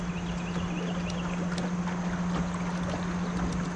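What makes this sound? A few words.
trolling motor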